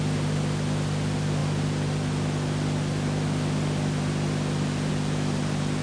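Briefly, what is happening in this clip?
Steady hiss with a low, several-toned electrical hum and no other sound: the background noise of an old film-to-video transfer.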